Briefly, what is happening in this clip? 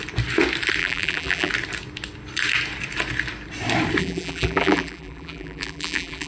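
Shipping packaging being torn open and crumpled by hand.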